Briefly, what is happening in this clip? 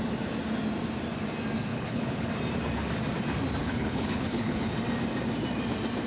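Double-stack intermodal freight cars rolling past: a loud, steady rumble of steel wheels on the rails, with a low steady hum underneath.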